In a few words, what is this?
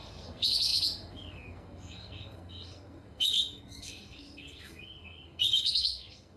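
bulbul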